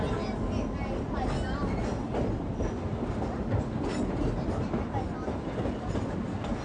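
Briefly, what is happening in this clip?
Narrow-gauge coal-fired steam train running, heard from an open-sided passenger car: a steady clatter of wheels on the rails.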